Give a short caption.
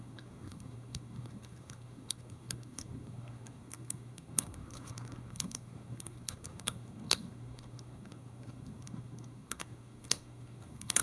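Lock pick and tension wrench working the pins inside an EVVA euro cylinder lock: many small, irregular metallic clicks and ticks, a few of them sharper, over a faint steady hum.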